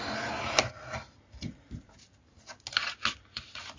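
Craft knife drawn along a steel ruler through a stack of thick grey board: one long scraping stroke for about the first second, then a few short scratches and light ticks. The cut is not getting through, and the blade is thought to be a bit blunt, so several passes are needed.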